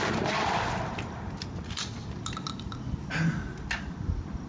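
A shotgun blast fades out and echoes away over the first second or so, followed by a few short, sharp clicks about two and four seconds in.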